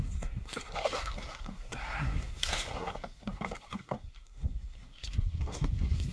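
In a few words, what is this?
fish splashing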